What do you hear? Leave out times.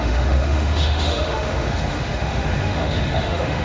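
Road traffic with a steady low engine rumble from passing vehicles, among them a loaded truck.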